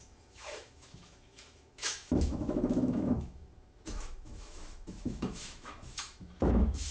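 Handling noises as a large print and its painter's tape are worked by hand on a table: light scuffs, with two louder rasping, rustling bouts, one about two seconds in and one near the end.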